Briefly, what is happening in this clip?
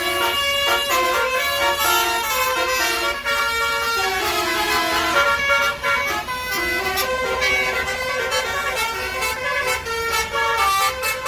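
A tour bus's roof-mounted 'basuri' multi-tone air horns playing a tune: a string of loud held notes that keep changing pitch.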